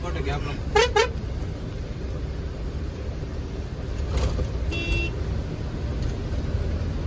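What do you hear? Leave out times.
Heavy truck's diesel engine droning steadily, heard from inside the cab while driving.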